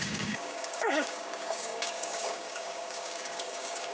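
A short 'mm' falling in pitch about a second in, a person's murmur of approval with a mouthful of food. Otherwise only faint room hum.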